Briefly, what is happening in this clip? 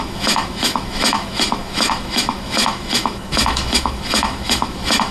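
Footsteps.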